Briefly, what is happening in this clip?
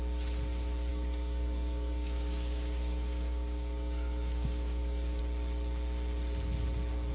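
Steady electrical mains hum through the microphone and sound system.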